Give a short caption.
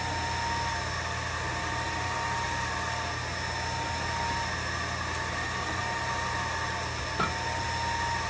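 Atomstack A10 Pro laser engraver running an engraving job.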